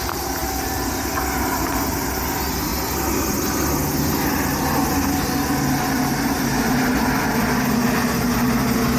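Steady outdoor rushing noise with a low engine-like hum, getting a little louder in the second half.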